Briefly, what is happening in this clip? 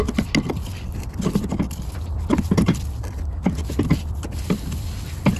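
Adjustable wrench clinking and knocking against a new inner tie rod as it is tightened onto the steering rack: irregular light metal clicks and taps, some with a brief ring, over a low steady hum.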